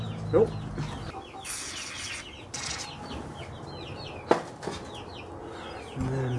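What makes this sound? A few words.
spray can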